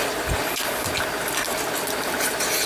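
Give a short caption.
A few faint, short clicks and crinkles of a plastic sauce pouch being handled and opened, over a faint steady hum.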